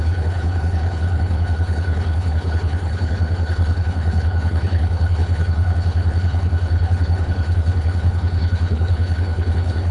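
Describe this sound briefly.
Diesel locomotive engine idling steadily: a constant deep hum with a steady high whine over it.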